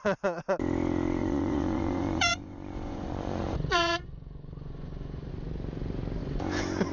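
A motorcycle engine running as the bike pulls away. Two short blasts from a canned air horn mounted on its handlebars come about two and three and a half seconds in, the second one longer and lower.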